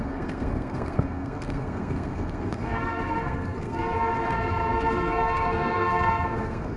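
Elevated train overhead giving a long, steady high-pitched tone of several pitches at once, starting about two and a half seconds in and lasting about four seconds with a brief break, over steady street traffic noise.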